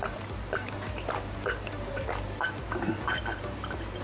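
A person gulping milk from a glass jar in quick repeated swallows, about two or three short gulping clicks a second.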